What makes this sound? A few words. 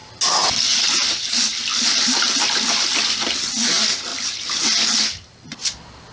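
tap water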